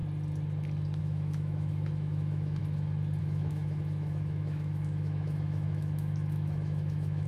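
A loud, steady low hum runs under bacon frying in butter in a pan, with faint scattered crackles.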